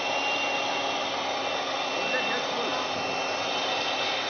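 Homemade model turbojet running: an electric blower acting as the compressor pushes air through a gas-fed pipe combustion chamber and out of the nozzle as a flame. It starts suddenly about a third of half a second in, a steady rushing noise of blown air and burning gas with a thin, high whine.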